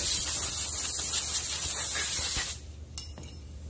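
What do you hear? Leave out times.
Handheld compressed-air blow gun fired in two bursts of hiss.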